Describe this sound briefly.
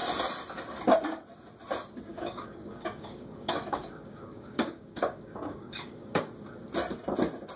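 Cookware and metal utensils clinking and knocking in a kitchen.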